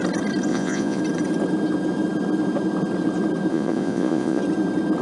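Jet airliner cabin noise while taxiing: a steady rumble from the engines and cabin air with a thin, steady whine above it. A few faint crackles come in the first second and a half.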